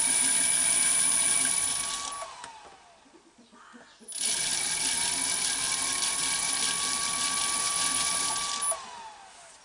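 Belt-drive Chinese mini lathe with a VFD-driven 3-phase motor, jogged twice with the spindle turning slowly: each time the motor's whine rises in pitch as the drive ramps up, holds steady with the belt and spindle running, then falls away as the spindle coasts to a stop. A thin, very high whine sounds whenever the motor is powered.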